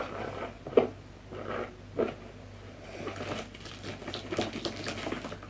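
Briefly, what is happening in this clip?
Wet bath sponge squeezed and scrubbed in soapy foam in a plastic basin: soft, irregular squelching and crackling of bubbles.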